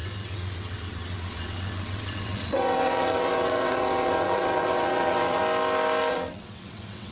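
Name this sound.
train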